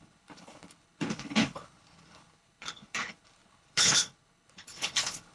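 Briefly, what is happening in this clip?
Clattering and clinking of dishes, a spoon and plastic food containers being handled on a metal tray, in irregular short bursts with brief pauses between.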